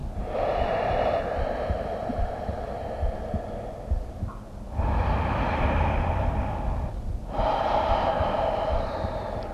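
A woman's slow, deep breathing, heard faintly: one long breath, then two shorter ones with brief pauses between them.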